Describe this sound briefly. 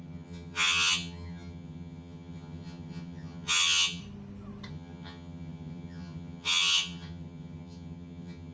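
A male ring-necked parakeet screaming.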